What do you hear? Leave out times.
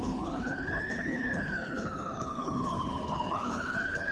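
An emergency vehicle siren wails.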